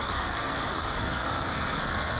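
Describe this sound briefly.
Tractor diesel engines running during snow clearing with front loaders and a blade, first heard steadily from inside the cab.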